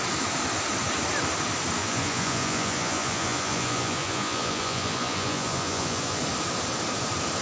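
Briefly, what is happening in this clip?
Water spilling over the gates of a small river dam, a steady rushing that does not change.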